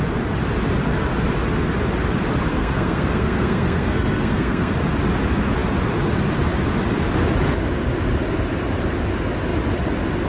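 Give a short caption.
Steady low rumble of city background noise, with a few faint light ticks.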